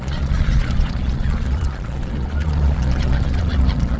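Water splashing and lapping as mute swans dabble and feed at the surface, over a steady low rumble of wind on the microphone.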